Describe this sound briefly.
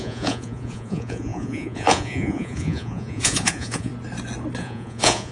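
Knife cutting rabbit meat from the bone on a plastic cutting board.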